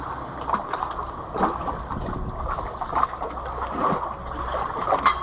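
Wind on the microphone and water lapping against shoreline rocks, with irregular small splashes and clicks throughout.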